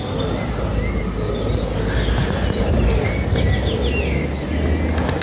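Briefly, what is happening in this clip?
Small birds chirping and singing in short phrases, with one held whistled note late on, over a low steady outdoor rumble.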